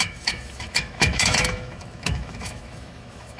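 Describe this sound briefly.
Hand tools working on metal suspension parts: irregular wrench clicks and metal knocks.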